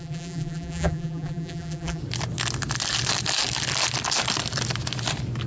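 Foil wrapper of an Upper Deck MVP hockey card pack being torn open and crinkled by gloved hands. A few light clicks come first, then a dense crackle from about two seconds in that stops shortly before the end.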